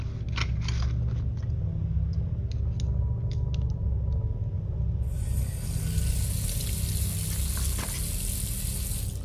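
A bathroom tap running into the sink for about four seconds, starting a little past halfway and shutting off abruptly, over a steady low hum. Before it come a few small clicks and knocks of things being handled in the cabinet.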